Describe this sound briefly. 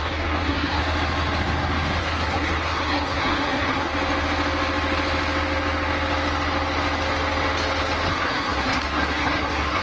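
TGM4 shunting diesel locomotive with hydraulic transmission running under load as it hauls a string of freight wagons past.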